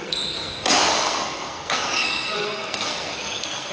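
Badminton rally: two sharp racket strikes on the shuttlecock, about a second in and again near two seconds, each ringing on in a reverberant hall. Short high squeaks of court shoes on the floor come between the strikes.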